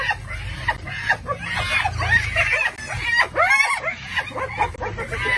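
A pack of spotted hyenas calling in a frenzy, giggling and squealing in many short, overlapping yelps that rise and fall in pitch, with a low rumble underneath. It is the excited noise of hyenas mobbing lions over a kill.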